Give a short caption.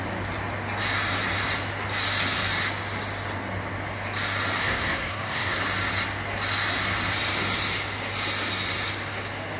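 Automatic cartoning machine running.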